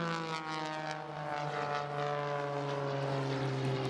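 Extra 260 aerobatic monoplane's piston engine and propeller, loud and steady, its note falling smoothly in pitch as the plane pulls up into a vertical climb.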